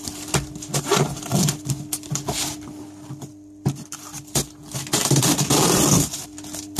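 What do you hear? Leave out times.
Printed plastic packing wrap and tape being torn and pulled off a parcel by hand: irregular crinkling and crackling.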